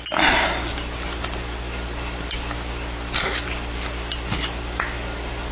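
Thin screwdriver tip scraping and clicking against the inside of a brake caliper's piston bore while prying the rubber piston seal out of its groove. A few sharp metallic clinks, the loudest just after the start with a short ring, then more spaced out.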